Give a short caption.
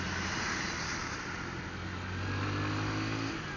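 Honda CG 150 Fan's single-cylinder four-stroke engine under way, heard from the bike itself. Several times over it pulls up in pitch through the gears and holds, with short drops between as the throttle is rolled off or a gear is changed.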